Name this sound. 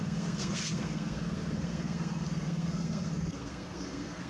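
motor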